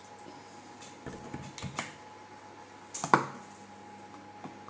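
A few light clicks and taps of plastic kitchenware as olive oil is spooned into a plastic shaker cup: a small cluster in the first half, the sharpest tap a little past three seconds in.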